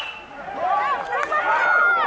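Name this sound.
baseball bat, crowd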